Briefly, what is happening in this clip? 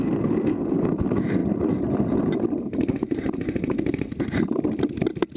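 Paintball markers firing, rapid strings of sharp pops over a steady dull rumble.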